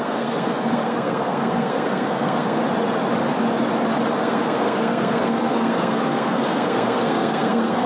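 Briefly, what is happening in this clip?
Kyushu Shinkansen 800 series train pulling in alongside the platform and slowing to a stop: a steady running and rolling noise with a low hum that grows slowly louder.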